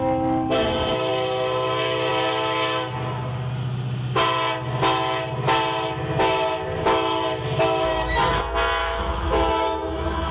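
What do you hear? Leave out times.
Diesel locomotive air horns sounding, chords of several tones, switching abruptly from one horn to another a few times. A long blast opens.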